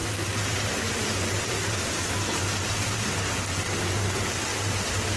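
Pan of parboiled radish leaves sizzling steadily in hot oil as they start to sauté, with a low steady hum underneath.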